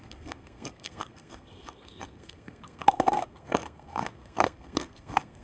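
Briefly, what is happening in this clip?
Close-miked biting and chewing of hard roasted clay chunks.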